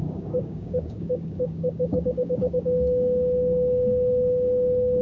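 Land Rover's reverse parking sensor beeping, the beeps coming faster and faster and merging into one continuous tone about three seconds in: the car is reversing right up to the caravan's hitch and the obstacle is very close. The engine rumbles underneath.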